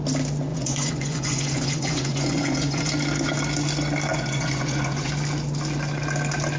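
Vinegar being poured from one bottle into a narrow-necked bottle: a continuous trickling, splashing pour of liquid, with a steady low hum underneath.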